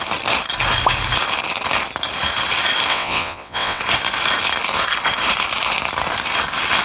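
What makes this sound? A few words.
charms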